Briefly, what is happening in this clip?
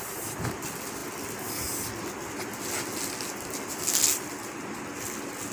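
Cotton suit fabric being handled and spread out, giving a few brief rustles.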